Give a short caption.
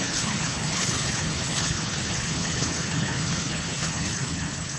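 A steady low motor hum, like an engine running.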